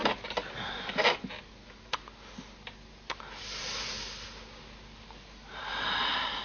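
Light clicks and knocks with some rustling, then two drawn-out breaths, the second louder, about five and a half seconds in.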